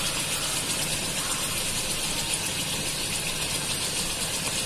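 Puri deep-frying in hot oil in a pan: a steady sizzle of bubbling oil.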